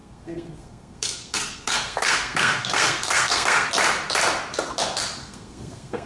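Applause from several people clapping in a meeting hall. It starts about a second in with sharp, quick claps, about five a second, and dies away a little after five seconds.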